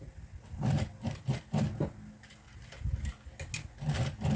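A Juki industrial sewing machine stitching in short stop-start bursts as fabric binding is fed under the presser foot, with a pause of about a second around the middle.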